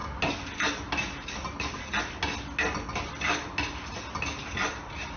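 A spatula scraping and knocking against a metal kadai as dry-roasted toor dal and roasted gram are stirred, in quick irregular strokes about three or four a second.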